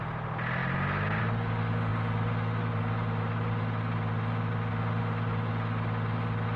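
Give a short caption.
David Brown Selectamatic tractor engine running at varying speed.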